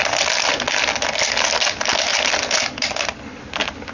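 Square-1 puzzle being turned quickly by hand: rapid plastic clacking and rattling of its layers and middle slice. The turning stops briefly about three seconds in, with a couple of clicks, then a short burst near the end.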